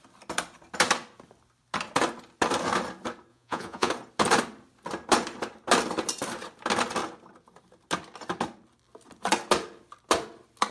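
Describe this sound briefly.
Heavy leather boots stamping on an old tube radio.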